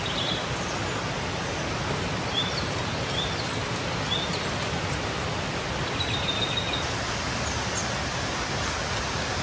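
Steady outdoor forest background noise, with short, high bird chirps several times, spaced a second or two apart.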